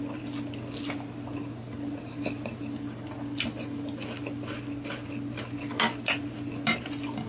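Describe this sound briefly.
Close-up eating sounds of a person eating rice and fried pork chop by hand.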